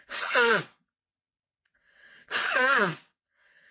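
A woman sneezing twice into a cloth held over her nose, about half a second in and again about three seconds in. Each sneeze has a short intake of breath before it and a voiced cry that falls in pitch.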